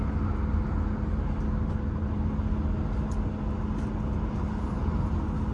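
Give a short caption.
Diesel locomotive engine running steadily, a deep rumble with a constant hum.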